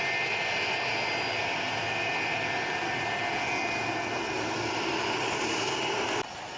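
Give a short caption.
McDonnell Douglas MD-83's rear-mounted Pratt & Whitney JT8D-219 turbofans whining at taxi power as the jet rolls past, a steady high whine over a rushing noise that slowly fades.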